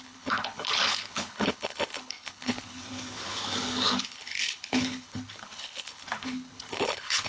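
A utility knife drawn along a steel ruler, slicing through foam core board: one smooth scraping cut that swells for about a second and a half, beginning about two and a half seconds in. Around it, knocks and clatter as the metal ruler and board are set down and moved on a wooden bench.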